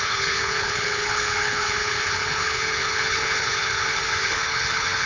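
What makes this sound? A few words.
CNC drill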